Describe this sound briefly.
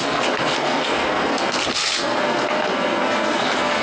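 Handling of an IR touch-screen overlay frame and the paper sheeting under it: scattered light clicks and knocks.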